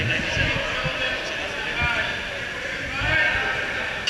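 Indistinct talk from people nearby, with a few dull low thumps.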